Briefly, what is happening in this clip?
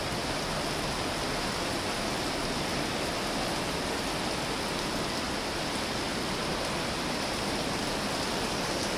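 Heavy rain pouring down on a street: a steady, even hiss that does not let up.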